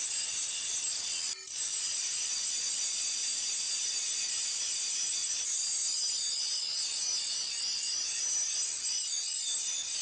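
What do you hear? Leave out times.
Handheld angle grinder running with its disc grinding a steel axe head.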